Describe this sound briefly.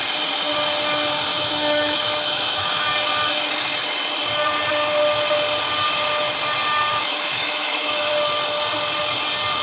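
CNC router spindle running steadily while its bit carves into a wooden panel: a continuous hiss of cutting with a whine whose strength wavers as the cut goes on.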